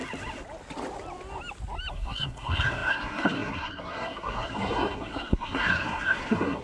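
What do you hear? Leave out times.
Birds calling.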